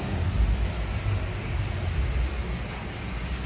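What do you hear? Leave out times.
Hot oil sizzling steadily in a frying pan around golden-fried slices of boiled egg as they are lifted out, over a low rumble.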